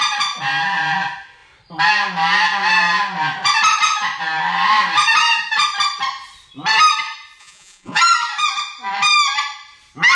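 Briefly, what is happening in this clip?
Acrylic goose calls blown to imitate white-fronted geese. There are several runs of fast honks and clucks with short pauses between them.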